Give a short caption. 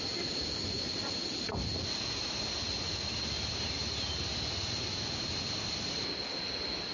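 Forest ambience: a steady high-pitched insect drone over a soft wash of flowing river water.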